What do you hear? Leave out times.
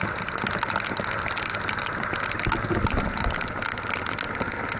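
Heavy rain pouring onto the sea and a small outrigger boat: a dense, steady hiss of drops with many sharp close-by patters.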